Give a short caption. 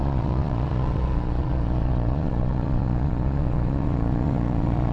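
A Royal Enfield Hunter 350's 349 cc single-cylinder J-series engine running steadily at road speed, heard from on the bike. Its note shifts a little as the rider works along the curves.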